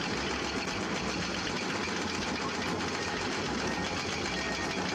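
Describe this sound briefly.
Excavator-mounted hydraulic rock breaker hammering on rock with a rapid, continuous beat, over the running diesel engines of the excavators.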